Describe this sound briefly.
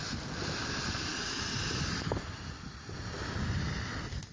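Ground fountain fireworks spraying sparks.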